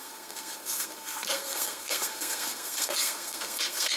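A few short rubbing knocks and rustles of a rubber inner tube being worked by hand into a knobby dirt bike tire on a spoked rim.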